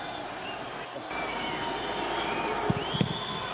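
Football stadium crowd noise: a steady din of many voices, with a few thin whistles rising and falling above it.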